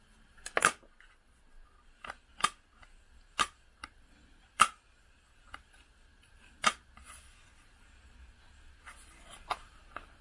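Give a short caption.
Magnetic iPhone case with glass panels being handled and fitted around the phone. It gives scattered light clicks and taps with some short scraping.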